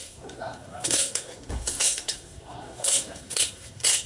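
Kitchen knife slicing a red onion, the blade knocking on the cutting surface with each cut: about five sharp knocks, roughly one a second.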